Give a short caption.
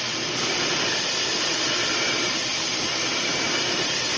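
Long belt sander running with a steady motor hum.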